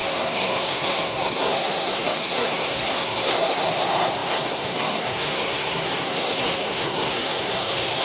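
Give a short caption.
Plastic media blast nozzle running continuously: a steady hiss of compressed air and plastic grit striking a car's sheet-metal body panel, stripping the paint.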